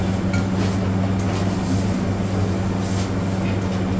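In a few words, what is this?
dishes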